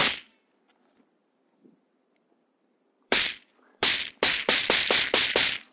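Shotgun shots, very loud and close: one sharp shot just as it begins, another about three seconds later, then a rapid string of about eight shots in under two seconds.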